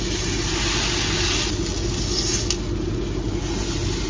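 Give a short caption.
Food frying in a hot pan.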